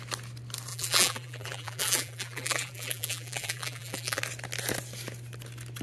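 Foil Pokémon booster pack wrapper crinkling and tearing as it is pulled open by hand, an irregular run of sharp crackles and rustles.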